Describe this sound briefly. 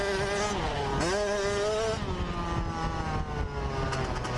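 Motocross bike engine heard close up from the bike itself, revving up and down as it accelerates, shifts and backs off around the track. The pitch climbs and drops again and again.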